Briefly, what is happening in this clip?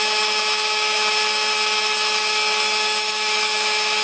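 ShopBot CNC router spindle, at medium speed (3 of 6), driving a 1/8-inch carbide end mill through steel plate: a loud, continuous ringing whine made of several steady tones.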